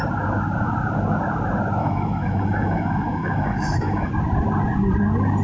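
Steady low background noise with a sharp click near the start and a short knock about three and a half seconds in.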